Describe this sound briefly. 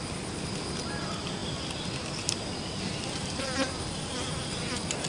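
Insects trilling steadily in several high, unbroken tones.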